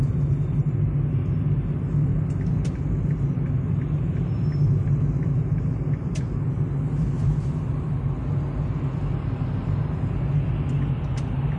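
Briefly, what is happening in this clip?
Steady low rumble of a car driving in city traffic, heard from inside the cabin: engine and tyre noise with a few faint ticks.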